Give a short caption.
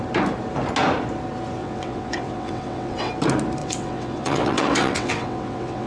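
Metal clanks and clacks as locking C-clamps are released and taken off a length of rusty steel angle iron clamped across a car body.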